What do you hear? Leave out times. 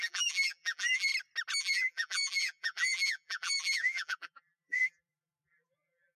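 Grey francolin (teetar) calling.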